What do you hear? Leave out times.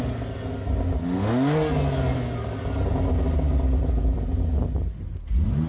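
BMW M2 Competition's 3.0-litre S55 twin-turbocharged inline-six exhaust being blipped repeatedly, each rev a quick rise in pitch that falls back to idle, about seven revs in all.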